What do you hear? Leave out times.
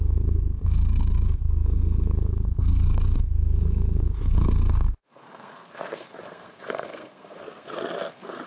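Domestic cat purring loud and close.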